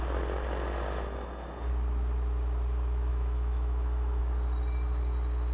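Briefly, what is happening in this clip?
Motorcycle engine and wind rumble while riding at low speed.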